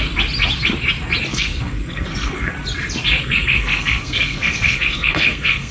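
A small songbird chirping: a fast, steady series of short, high notes, about four or five a second.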